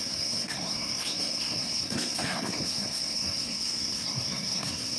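Crickets trilling steadily, with sharp clicks and scrapes of a knife peeling and cutting cassava: one click under a second in, a run of small scrapes a couple of seconds in, and another sharp click near the end.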